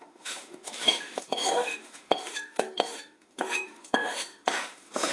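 Metal spoon scraping and clinking against a metal kadhai while tossing dry puffed-rice chivda in leftover spiced oil: a run of irregular strokes, several leaving a short metallic ring.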